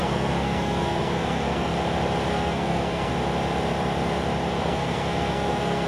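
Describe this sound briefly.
Vermeer S725TX mini skid steer's engine running steadily at constant speed, with no change in pitch.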